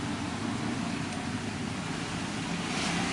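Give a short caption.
A motor vehicle's engine running nearby, with no speech.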